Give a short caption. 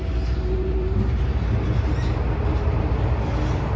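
MTR Tsuen Wan Line M-train accelerating away from a station.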